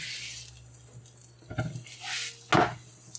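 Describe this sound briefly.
Oiled roti sizzling steadily on a hot cast-iron tawa.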